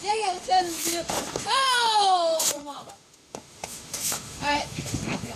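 Children shouting and yelling, no clear words, with one long, high cry falling in pitch about one and a half seconds in, followed by a sharp click.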